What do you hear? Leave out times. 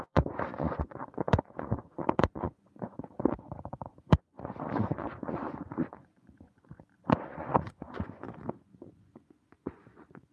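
Phone being handled close to its microphone: irregular sharp taps and knocks.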